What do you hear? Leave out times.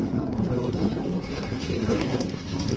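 The 230-horsepower piston engine and propeller of a ring-wing light aircraft running steadily at low power as it taxis on grass.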